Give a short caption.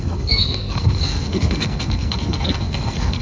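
Puppies play-fighting, faint panting and scuffling.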